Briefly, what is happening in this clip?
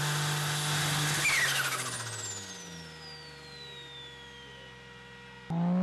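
Car engine in several edited clips.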